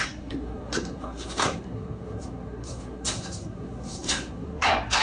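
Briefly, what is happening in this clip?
Scattered light clicks, taps and short scraping rattles as the refrigerator's rear bottom access panel and its loose screws are handled and pulled away.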